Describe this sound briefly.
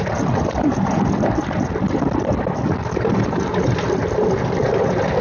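Golf cart driving over a rough gravel road: a steady rumble with irregular rattling and knocking from the cart's body and tyres.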